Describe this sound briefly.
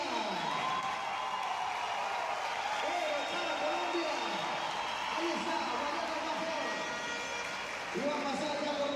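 A velodrome crowd shouting and cheering while cyclists race on the track, many voices overlapping.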